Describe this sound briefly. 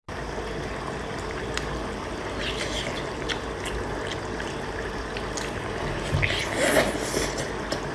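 Close-up wet eating sounds: chewing and slurping of sauce-covered seafood, heard as a string of short wet smacks and clicks over a steady hiss.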